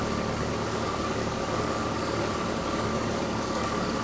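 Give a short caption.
Outboard motor of a coaching launch running at a steady pace.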